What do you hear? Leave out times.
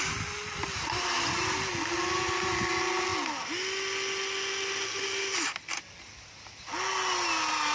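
Electric motors of a Huina radio-controlled toy excavator whining in spells as the boom, arm and bucket move, the pitch sagging as each movement starts and stops. A few sharp knocks break in.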